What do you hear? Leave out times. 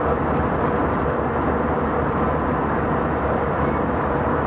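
Steady cabin drone of an Airbus A321's CFM56-5B jet engines in the climb, heard inside the cabin from a seat beside the engine, with several steady tones under the rushing noise.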